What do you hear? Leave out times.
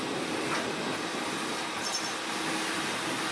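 Steady hissing machine noise.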